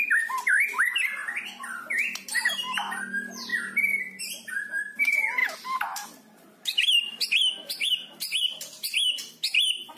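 White-rumped shama (murai batu) singing: a run of varied, gliding whistled phrases, a short pause about six seconds in, then a quick series of repeated alike notes at about three a second.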